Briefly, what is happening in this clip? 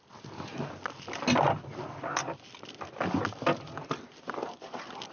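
Rifles and gear being handled: rustling of clothing and straps with scattered sharp clicks.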